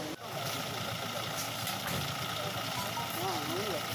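Vehicle engine idling steadily, with people's voices around it.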